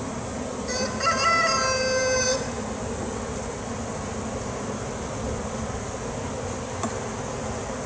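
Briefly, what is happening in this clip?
Honeybees buzzing steadily over an open hive of a colony that has lost its queen.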